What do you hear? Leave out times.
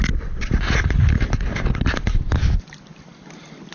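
Wind buffeting the microphone in heavy low rumbles, with handling knocks and clicks, in two stretches.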